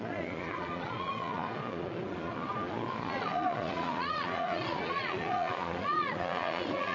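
Rugby crowd with many voices shouting and calling out at once, the calls overlapping over a steady stadium hubbub. The shouting gets busier about halfway through.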